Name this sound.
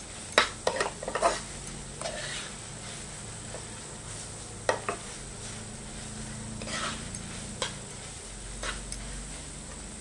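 stirring spoon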